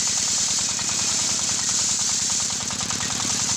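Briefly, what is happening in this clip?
Portable circular sawmill ripping a gmelina (white teak) beam: the stationary diesel engine driving it runs steadily with a fast low chugging, under the hiss of the blade cutting through the wood.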